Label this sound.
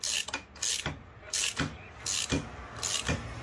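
ratchet wrench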